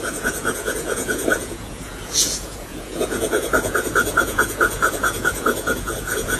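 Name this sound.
coloured pencil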